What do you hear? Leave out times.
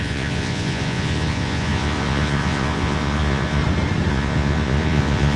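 Diesel freight train rolling past close by: CSX locomotives and autorack cars with a steady low rumble and the clatter of wheels on rail.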